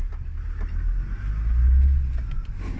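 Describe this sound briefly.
Land Rover Defender driving over a rough, muddy track, heard from inside the cabin: a steady, heavy low rumble of engine and tyres that swells and dips, with a few sharp knocks.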